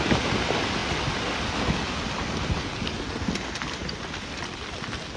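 Rockslide down a steep rock face: a continuous rumble of tumbling rock and debris with scattered knocks of stones striking, gradually dying away.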